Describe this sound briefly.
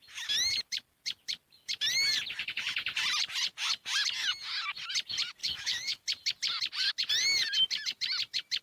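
Bird-lure (suara pikat) recording of small songbirds in an agitated 'ribut kejepit' distress chatter, with prenjak lumut combined with mangrove whistler (kancilan bakau) and olive-backed sunbird (sogok ontong) calls.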